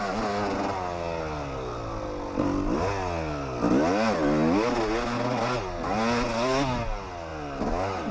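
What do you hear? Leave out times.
Yamaha YZ250 two-stroke dirt bike engine, heard from on the bike, revving up and down without pause as the throttle is worked and gears change through the trail's turns.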